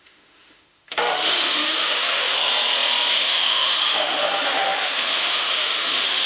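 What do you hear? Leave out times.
Abrasive chop saw cutting through steel bar stock.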